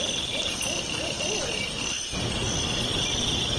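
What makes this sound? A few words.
cricket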